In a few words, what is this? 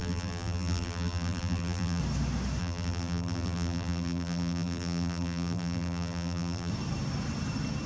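background noise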